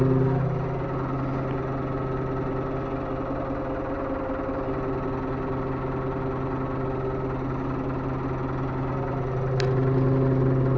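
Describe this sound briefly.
Tractor diesel engine running steadily, heard from inside the cab as an even, strongly pitched hum.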